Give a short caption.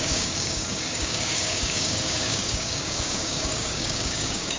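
Breaded chicken deep-frying in hot oil in a wok: a steady sizzle with a constant patter of small crackles.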